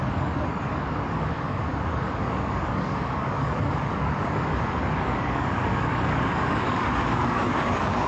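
Steady city street traffic noise from passing cars, swelling a little near the end.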